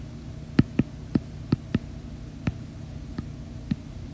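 Stylus tapping on a tablet's glass screen: about eight light, irregularly spaced taps in the first four seconds, over a faint steady low hum.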